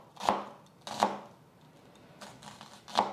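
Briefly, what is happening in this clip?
Chef's knife slicing an onion into slivers on a wooden cutting board: about five separate strokes, each ending in a knock of the blade on the board, with a short pause after the third.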